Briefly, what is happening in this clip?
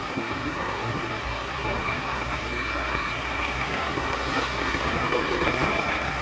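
Small motorcycle's engine running steadily while riding along a rough road, with wind and road noise on the microphone.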